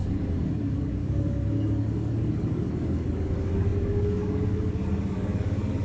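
Nissan Diesel Space Runner RA city bus's diesel engine running under way, with a low steady rumble. A tone climbs steadily through the second half as the bus picks up speed.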